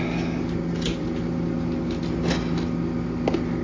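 Three light clicks and taps from kitchen items being handled, spaced about a second apart, over a steady low hum.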